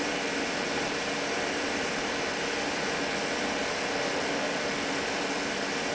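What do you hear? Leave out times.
Kearney & Trecker No. 3CH vertical milling machine running under power, its 7-1/2 HP three-phase motor and gear-driven spindle giving a steady mechanical hum with a constant whine.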